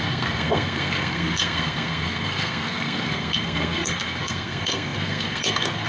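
Scattered light metallic clinks and taps of spanners and engine parts being handled on the open crankcase of a Yamaha DT125 two-stroke engine during reassembly, coming more often near the end.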